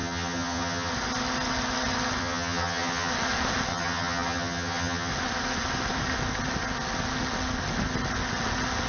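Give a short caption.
RC model aircraft's motor and propeller running steadily, picked up by the aircraft's own onboard camera, with heavy air rush over the microphone.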